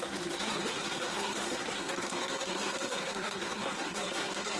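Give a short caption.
Benchtop drill press running steadily with a steady motor hum while a small bit drills a screw hole into a composite model-glider fuselage fitted with a small aluminium plate at the screw point.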